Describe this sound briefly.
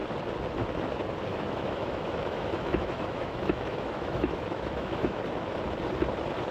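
Heavy rain pattering steadily on a tent, with sharp drop impacts ticking through it.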